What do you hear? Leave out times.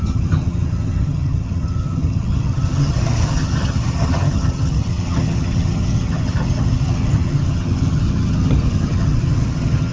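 Heavy diesel engines of a dump truck and wheel loader running, a steady deep rumble that swells and eases as the machines work.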